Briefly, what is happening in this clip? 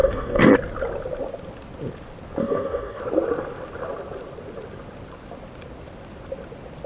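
Muffled underwater sounds heard through a camera's housing.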